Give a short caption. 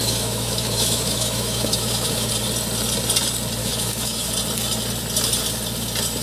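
VST Branson compact tractor's diesel engine running steadily under load while its rotavator churns through dry stubble and soil.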